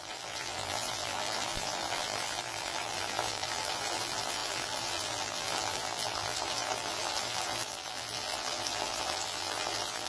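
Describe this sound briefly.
Fenugreek leaves, green chillies and tomatoes sizzling as they fry in a hot pan.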